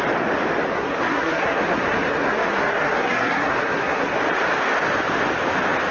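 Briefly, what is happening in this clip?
Small surf waves washing onto a sandy beach, mixed with steady wind buffeting the microphone.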